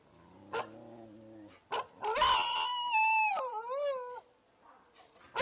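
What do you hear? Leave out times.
Dingo howling: two long, wavering, high howls.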